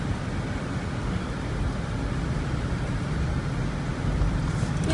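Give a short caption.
Car engine and road noise heard from inside the cabin while driving, a steady low rumble.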